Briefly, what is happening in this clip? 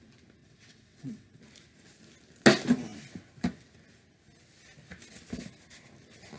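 A package being torn open and handled.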